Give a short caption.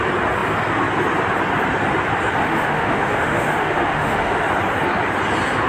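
Onion pakoras deep-frying in hot oil, freshly dropped in: a steady sizzle with fine crackles as the oil bubbles hard around the batter.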